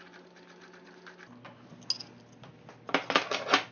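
Wrench work on the left-hand nut of a mill's spindle pulley. A quick run of light metallic clicks comes first, then a pause, then about three seconds in a loud cluster of metal clinks.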